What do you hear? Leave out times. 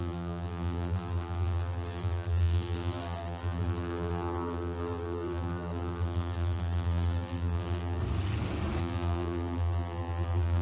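Several demolition derby cars' engines revving up and down over a steady low rumble, the revs overlapping and climbing higher now and then.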